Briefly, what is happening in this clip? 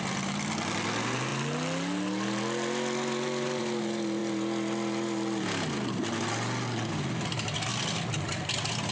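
Mega mud truck's engine revving hard under load as the truck churns through a deep mud pit on huge tractor tires and climbs out.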